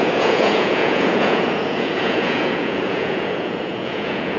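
New York City subway E train pulling in alongside the platform. Its cars roll past with a loud, steady noise of wheels on rail that gradually eases off.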